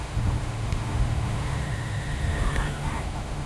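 Wind rumbling on the microphone, with faint distant voices or chirps. Past the middle a high steady whine holds for about a second, then falls in pitch and breaks up.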